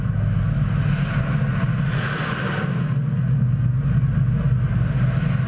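Ship-launched missile's rocket motor roaring at lift-off, a loud steady rushing rumble that swells about two seconds in and cuts off suddenly near the end.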